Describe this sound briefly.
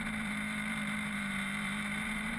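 Sport motorcycle engine running at a fairly steady pitch, with rushing wind noise, heard from a camera mounted on the bike.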